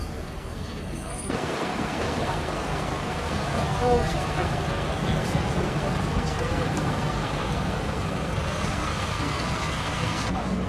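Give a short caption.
Street traffic with a steady low engine hum and people talking nearby.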